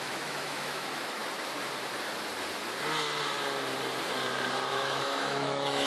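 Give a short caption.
Hillclimb race car engines revving hard under acceleration, the pitch climbing and dropping back several times.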